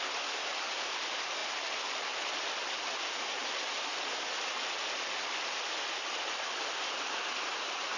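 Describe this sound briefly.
Flowing water rushing steadily, as of a stream or small weir.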